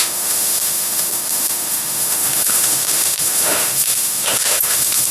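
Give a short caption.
Sardines faintly sizzling and crackling on a charcoal grill, with a few sharp clicks of metal tongs against the grate as the fish are turned.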